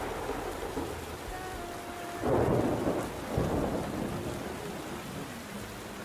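Rain falling steadily, with two louder rushes of noise, one at the start and one about two and a half seconds in.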